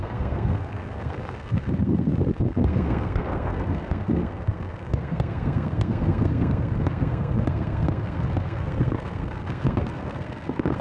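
Daytime aerial fireworks: shells bursting in quick succession overhead, a dense run of sharp bangs and cracks over a continuous rumble. The reports come thicker near the end as a cluster of small bursts goes off together.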